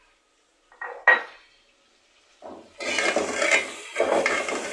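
A steel serving spoon clanks twice against an aluminium cooking pot about a second in. From about three seconds, continuous scraping and sizzling as beef with garlic-ginger paste is stirred and fried in the pot.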